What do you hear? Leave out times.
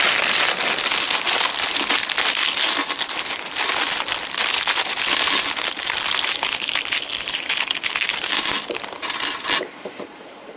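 Thin plastic zip bag crinkling as it is handled and opened, mixed with small clicks of plastic connector housings and metal crimp pins landing on a wooden table.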